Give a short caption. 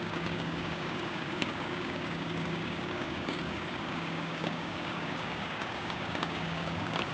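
Steady rain falling, heard from inside a shelter, with a few faint ticks.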